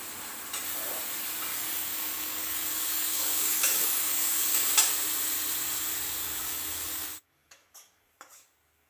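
Food sizzling in a hot aluminium kadhai on a gas flame, stirred with a metal spatula, with a couple of sharp clinks of metal on the pan. The sizzling cuts off abruptly about six and a half seconds in, leaving only faint scraping clicks.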